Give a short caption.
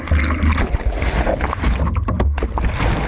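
Seawater sloshing and splashing around a surfer's body-mounted action camera as it goes in and out of the whitewater, over a constant deep rumble.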